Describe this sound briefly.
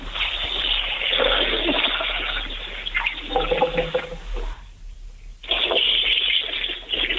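Water running and splashing from a tap as a man washes his face, heard through a telephone line.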